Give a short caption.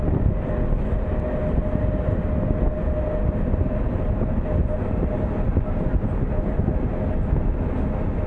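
Train running along the track.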